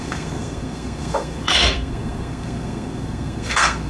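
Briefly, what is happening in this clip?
Dishes and cutlery clinking and clattering as a meal table is cleared: a few sharp knocks of plates and utensils.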